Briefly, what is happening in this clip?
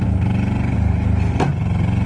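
Small engine of a compact skid steer loader running steadily.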